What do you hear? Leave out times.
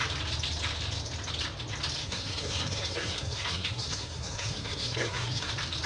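A steady rushing, water-like noise with scattered clicks of a spoon working in a clay mortar.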